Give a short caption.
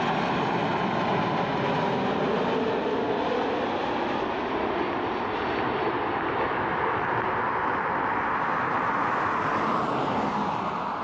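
Boeing 737 MAX's CFM LEAP-1B turbofan engines running loud and steady as the jet passes low with its gear down and climbs away. The jet rush wavers with sweeping, phasing tones as it goes by.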